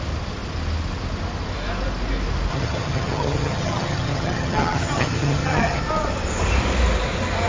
wissembourg: rue du pied de boeuf - the city, the country & me: siren of an approaching ambulance
the city, the country & me: october 15, 2010
Wissembourg, France, 15 October 2010